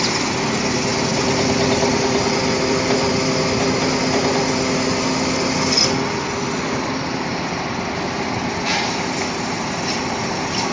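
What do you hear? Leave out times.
Atlas 330.1 crane's hydraulic system running as the boom is worked: a steady whine with a fast metallic tak-tak rattle, and a hydraulic hose vibrating. The operator puts this abnormal metallic sound down to the piston-type hydraulic pump, not the relief valve.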